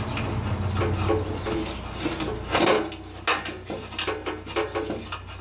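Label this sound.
power tool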